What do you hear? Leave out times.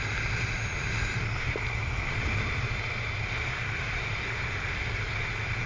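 Steady wind rushing over the camera microphone of a skydiver flying under an open ram-air parachute canopy.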